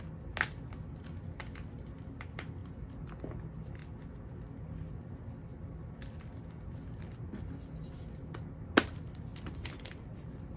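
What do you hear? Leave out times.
Hands crumbling and squeezing crushed pink powdery blocks in a plastic tub: soft crunching and crumbling of powder and chunks.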